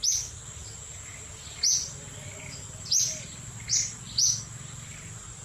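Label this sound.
bird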